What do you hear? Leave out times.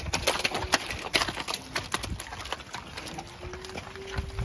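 A herd of Angus cows walking and shuffling across a dirt yard: scattered hoof clicks and knocks.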